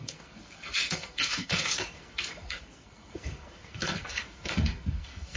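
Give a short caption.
A Shih Tzu's paws and claws tapping and scuffing on the floor in an irregular patter as she walks.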